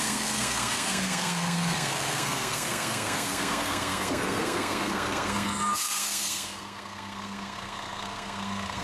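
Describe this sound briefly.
CCC McNeilus rear-loader garbage truck slowing to a stop, its engine note falling.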